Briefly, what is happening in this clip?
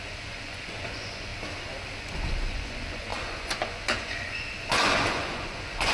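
Badminton doubles rally.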